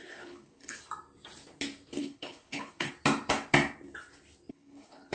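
Palms patting and slapping alcohol aftershave splash onto a freshly shaved face. Softer wet sounds come first, then a quick run of about eight slaps over two seconds, and one more slap near the end.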